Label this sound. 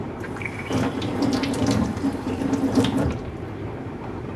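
running water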